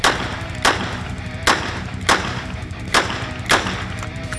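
Ruger GP100 Match Champion revolver firing six shots, a full cylinder, in three quick pairs; the shots in each pair are about half a second apart.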